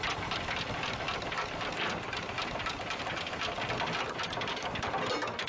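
Anchor windlass hauling in the chain: a fast, continuous rattle of chain links running over the bow roller as the anchor is raised. The rattle stops about five and a half seconds in, followed by a few last clanks as the anchor comes home to the bow.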